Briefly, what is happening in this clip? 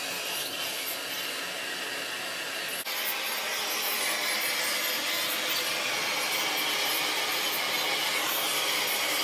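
Gas soldering torch flame hissing steadily as it heats a copper pipe elbow to sweat a solder joint.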